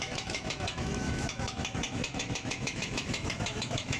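Metal scraper-spatulas rapidly chopping kabab mince on a flat metal griddle: a steady run of sharp clacks, several a second, over a low background rumble.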